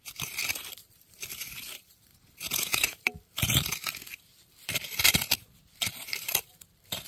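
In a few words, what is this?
hand rake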